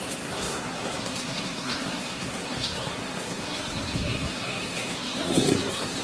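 Young bison running over grass pasture, its hoofbeats faint at first, then two louder thuds near the end as it comes closer. Birds chirp in the background.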